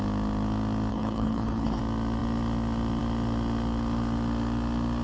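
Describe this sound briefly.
Yamaha Raptor 700R's single-cylinder four-stroke engine running through a full aftermarket CT Racing exhaust while the quad is ridden on the road.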